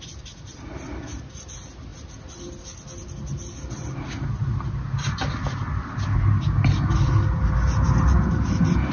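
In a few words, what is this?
paintbrush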